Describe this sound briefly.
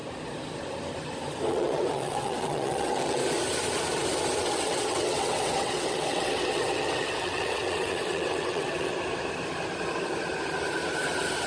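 Toei Mita Line subway train running along the platform.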